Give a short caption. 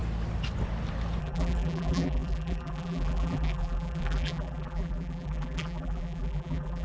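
Boat engine running steadily with a low hum, under wind buffeting the microphone and the rush of water. A few light clicks sound here and there.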